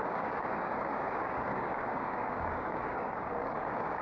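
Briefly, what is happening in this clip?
Audience applause from many hands, starting at once, holding steady.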